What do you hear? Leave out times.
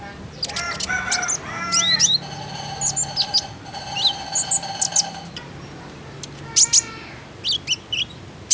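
Van Hasselt's sunbird (kolibri ninja) calling: rapid, very high, sharp chirps and ticks with short whistled slurs, used as a lure to set other konin singing.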